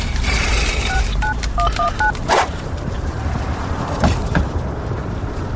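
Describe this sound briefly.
Phone keypad tones as a number is dialled.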